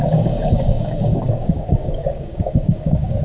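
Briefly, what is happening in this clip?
Scuba regulator breathing heard underwater.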